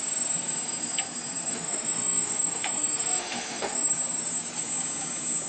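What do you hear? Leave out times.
A homemade quadcopter's four electric motors and propellers start up suddenly and run as a steady buzzing whine.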